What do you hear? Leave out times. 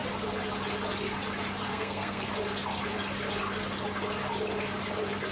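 Aquarium filter running: water trickling and dripping steadily into the tank, over a low steady hum.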